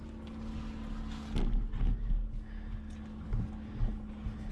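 Clicks and knocks of a bicycle being handled at a bike rack, the loudest about one and a half seconds in. Under them runs a steady low hum with a constant tone.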